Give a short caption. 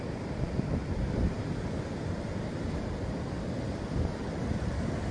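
Ocean surf washing onto the beach, with wind rumbling on the microphone.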